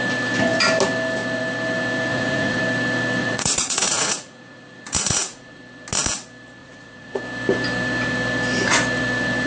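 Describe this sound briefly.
MIG welder laying short tack welds on steel silverware.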